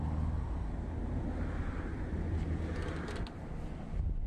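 A car engine running steadily at idle. About three and a half seconds in, its note gives way to wind buffeting the microphone.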